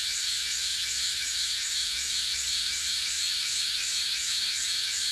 五城村, Hualong Ln., Yuchi Township - Cicada sounds
Cicada sounds, Bird sounds
Zoom H2n MS+XY
Nantou County, Yuchi Township, 華龍巷43號, 8 June 2016